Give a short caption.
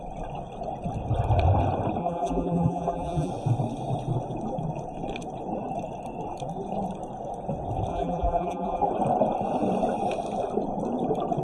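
Underwater ambience picked up by a camera at a dive site: a steady muffled hiss.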